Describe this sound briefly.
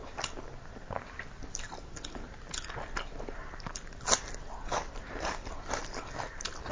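Close-up eating sounds: a person chewing mouthfuls of fried rice and chicken curry eaten by hand, with a steady run of wet mouth clicks and small crunches.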